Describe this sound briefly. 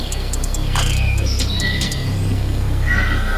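Woodland birds calling.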